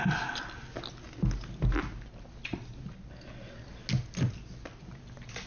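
Close-miked chewing and biting of food, a mukbang's mouth sounds: a few soft wet smacks and clicks at uneven intervals.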